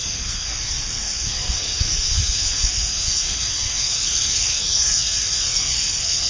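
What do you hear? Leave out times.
Airless paint sprayer's gun, on a long extension pole, spraying paint onto a garage door.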